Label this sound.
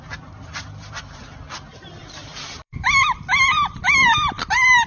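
dog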